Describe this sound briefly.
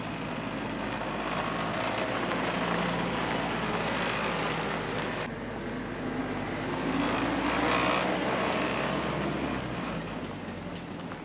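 Willys CJ-2A Jeep's four-cylinder Go-Devil flathead engine running as the Jeep drives off and comes back.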